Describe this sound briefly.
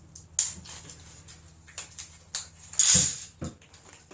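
Small metal parts of swing-top bottle caps, wire bails and a nut and bolt, clicking and rattling against each other and the plastic tray as they are fitted together by hand.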